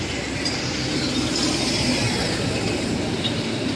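Auto-rickshaw on the move: a steady engine and road rumble, heard from aboard.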